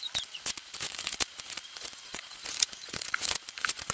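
Plastic makeup items clicking and tapping as they are handled and set into clear acrylic organiser trays, with light rustling in between: many small, irregular clicks.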